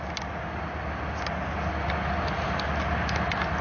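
Diesel freight locomotives approaching from a distance, a steady low engine rumble, with a few short high ticks over it.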